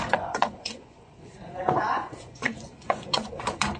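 Wooden spoon knocking and scraping against a metal cooking pot as cut carrots and potatoes are stirred in oil, in a quick run of irregular clicks.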